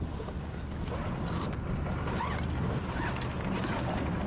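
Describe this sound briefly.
Wind buffeting the microphone high up in a palm tree, a steady low rumble.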